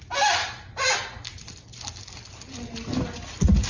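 A greyhound rummaging at a toy on its padded dog bed: two short rustling bursts about half a second and a second in, then a heavy low thump near the end as it drops its front onto the bed.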